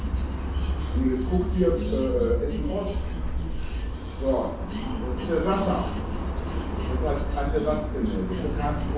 Rellinghausen, Essen, Deutschland - zum ratskeller
gaststätte zum ratskeller, sartoriusstr. 1, 45134 essen
Essen, Germany